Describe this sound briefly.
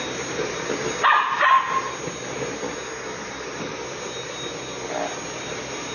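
Samoyed puppy barking at a running Dyson cordless stick vacuum.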